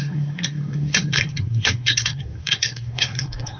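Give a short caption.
Irregular sharp clicks and taps of plastic pieces being handled and fitted against the back of a portable radio's plastic case, over a steady low hum.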